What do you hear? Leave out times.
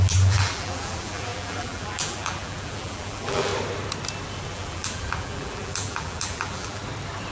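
Plastic buttons on a handheld non-contact infrared thermometer being pressed, making a dozen or so sharp clicks spread out, some in quick pairs.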